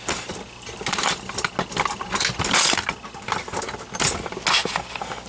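Handling of a fan's plastic housing and power-cord strain relief as it is worked loose: irregular clicks, taps and light scrapes, with a few louder knocks around the middle.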